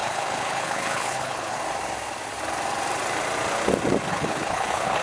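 Maxi-scooter engine revving and pulling away, its pitch rising over the first couple of seconds. Several short, loud low thumps come near the end.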